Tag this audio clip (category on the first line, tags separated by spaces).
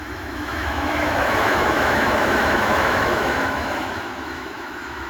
Soundscapes > Urban
field-recording Tram